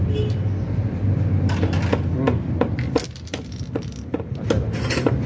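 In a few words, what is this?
pliers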